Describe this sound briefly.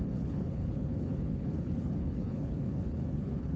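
Steady low rumble of cabin noise inside an Airbus A319 with IAE V2500 engines, heard from a seat behind the wing, with a faint steady hum above it.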